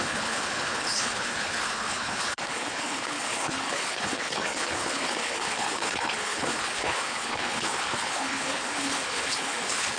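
Steady hiss of falling rain, with irregular sharp taps and clicks from about two and a half seconds in until near the end.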